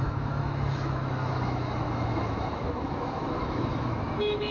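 Motorcycle riding at speed on a highway: steady rush of wind and road noise on the rider's microphone over the engine's low hum, with a short vehicle horn beep near the end.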